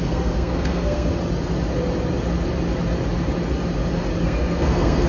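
Steady cabin noise of an Airbus A320 airliner descending: a deep rumble of the turbofan engines and rushing air, with a faint steady hum above it. It grows a little louder about four and a half seconds in.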